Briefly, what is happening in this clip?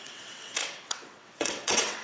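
Spline roller pressing the rubber spline and metal screen mesh into the channel of an aluminium screen-door frame.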